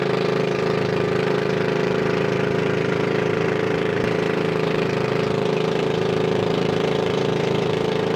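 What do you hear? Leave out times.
A 16 hp Sumo boat engine running steadily while the boat is under way.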